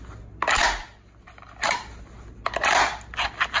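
Pistol being pushed into a rigid Kydex double-retention holster: a series of sharp plastic clicks and snaps, one about a second in, another near two seconds, and a quick cluster around three seconds as the gun seats and the retention locks.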